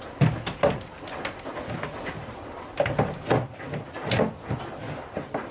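Plastic containers and buckets knocking and clattering as they are moved about on shelving: a handful of sharp hollow knocks, the loudest about a second in and again just past the middle.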